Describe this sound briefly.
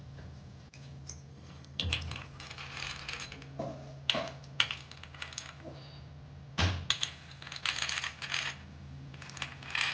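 Light clinks, taps and short scrapes as a brass hand sev press is packed with besan dough and its screw top fitted, over a steady low hum.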